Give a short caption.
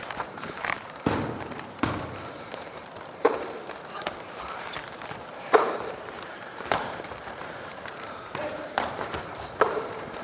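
Basketball bouncing on a hardwood gym floor in irregular sharp thuds, with brief high-pitched squeaks of sneakers on the court.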